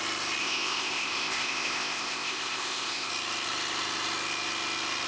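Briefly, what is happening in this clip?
Corded electric horse clippers running steadily with a high whine while shearing a pony's thick winter coat.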